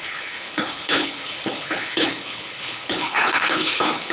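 Metal spoon stirring and scraping onion paste sautéing in oil in a stainless steel kadai, over a faint sizzle. Several sharp taps of the spoon against the pan stand out, with a quick cluster of them about three seconds in.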